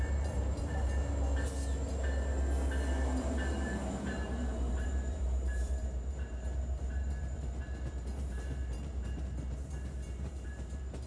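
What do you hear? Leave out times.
Metra commuter train passing close by.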